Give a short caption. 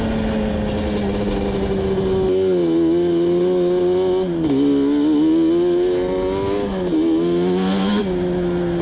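Yamaha Banshee 350's twin-cylinder two-stroke engine being ridden, its revs climbing and dropping back over and over with throttle and gear changes.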